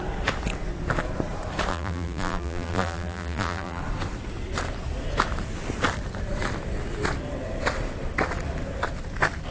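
Footsteps on dry dirt ground, walking at a steady pace of somewhat under two steps a second, faint.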